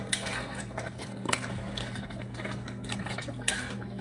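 A spoon stirring chunks of squash and pork through a thick coconut-milk stew in a metal pot, with several sharp clinks against the pot, over a steady low hum.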